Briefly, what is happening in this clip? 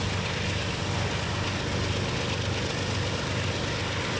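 Loaded tank cars of a crude-oil unit train rolling past on the rails, a steady rumbling noise with a strong low hum underneath, slowly getting quieter as the train pulls away.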